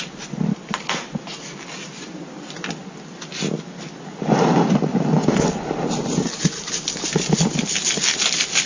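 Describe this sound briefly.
Hands turning raw fish steaks over on a foam plate.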